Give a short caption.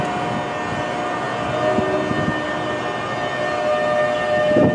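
NJ Transit ALP-46 electric locomotive with steady electrical whine tones while standing with its train.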